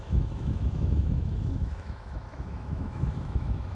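Wind buffeting the phone's microphone outdoors: a loud, irregular low rumble that rises and falls in gusts.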